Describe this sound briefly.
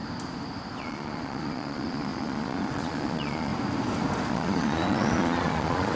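Tropical forest ambience: a steady high-pitched insect drone.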